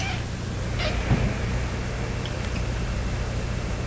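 A pet's brief, faint whine about a second in, over a steady low hum.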